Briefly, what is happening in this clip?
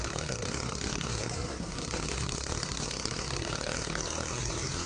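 Rattler go-kart's single-cylinder Honda 5.5 hp engine running at speed, heard from on board over a bumpy dirt trail. It runs loud and steady, easing off briefly a few times.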